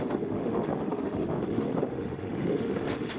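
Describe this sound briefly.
Open side-by-side UTV driving along a rough, muddy dirt trail.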